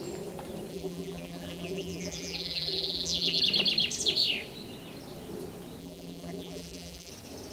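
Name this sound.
songbird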